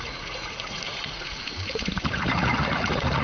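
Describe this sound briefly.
Scuba diver breathing underwater through a regulator: a steady hiss with a whistling tone on each inhale.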